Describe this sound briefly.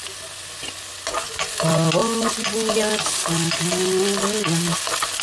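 Garlic cloves frying in oil in a nonstick pan, a steady sizzle with many sharp crackling pops, stirred now and then with a wooden spoon.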